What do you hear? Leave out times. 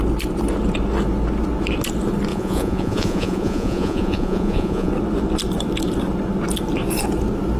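Close-miked crunching and chewing of crisp bamboo shoot pieces: many sharp crackling bites and wet chewing, over a steady low hum.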